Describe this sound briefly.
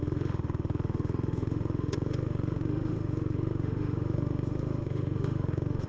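Motorcycle engine running steadily as the bike climbs a rough, rocky dirt track.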